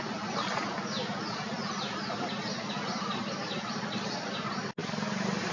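A bird calling a quick series of short falling whistles, about two a second, over a steady low engine hum and a constant background hiss. The sound cuts out for an instant about four and a half seconds in.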